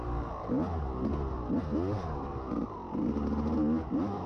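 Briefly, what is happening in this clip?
Off-road dirt bike engine heard from the rider's helmet, revving up and down again and again as the rider works the throttle and shifts through the gears at race pace. Frequent short knocks and clatter run through it.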